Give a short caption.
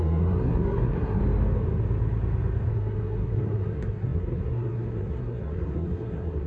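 Low rumble of a road vehicle on the move.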